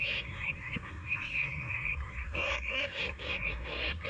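A flock of ducks calling: many short, rising-and-falling calls overlapping one another, with a lower run of honking calls joining about halfway through.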